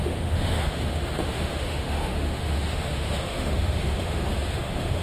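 Wind buffeting the microphone in a steady low rumble, over the rush of water along the hull of a Columbia 30 sailboat sailing under way through chop.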